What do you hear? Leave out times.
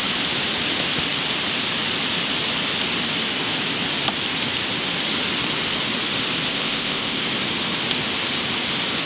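Steady rush of water pouring over a low concrete weir into a stream, an even hiss with no change throughout.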